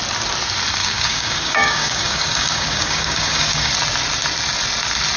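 Food sizzling in a hot Dutch oven as sauerkraut is spread and stirred over it with a wooden spoon, with scattered light crackles. A single sharper knock with a brief ring comes about one and a half seconds in.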